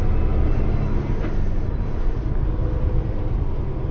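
Semi truck's diesel engine running as it drives slowly, heard from inside the cab as a steady low rumble, with one light tick about one and a half seconds in.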